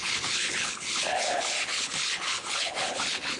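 Cloth rag rubbed briskly back and forth over a sanded pecky cypress board, a quick run of swishing strokes, several a second, as the sanding dust is wiped off.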